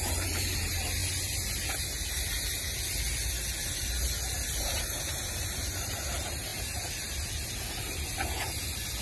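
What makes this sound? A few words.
aerosol spray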